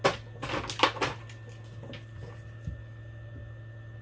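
Handling noise: a gloved hand grabbing and shifting a plastic ECU housing on the bench, a quick cluster of rustles and knocks in the first second and a half and a small tick near three seconds. A steady low hum runs underneath.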